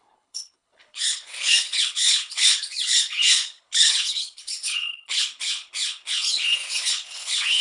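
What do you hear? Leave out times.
Parrot squawking: harsh calls in quick runs, broken by short pauses.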